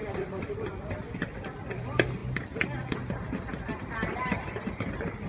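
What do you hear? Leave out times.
Many quick footsteps of a group of footballers going down concrete stairs, a dense, uneven patter of footfalls.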